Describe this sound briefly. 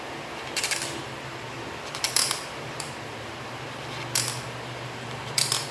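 Black marker pen scratching on paper in about five short strokes as it fills in a small shape, over a steady low hum.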